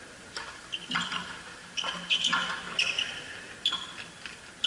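Frontenis rally: the small rubber ball smacking off racquet strings, the front wall and the floor, about eight sharp cracks at uneven intervals.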